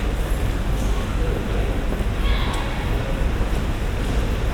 Soundscapes > Urban
Entrance to shopping centre
Standing at the entrance to the Marlands Shopping Centre in Southampton. Nice bit of reverb from the hallway on the standard set of street sounds.
UK, Southampton, commercial, mall, centre, Marlands, shopping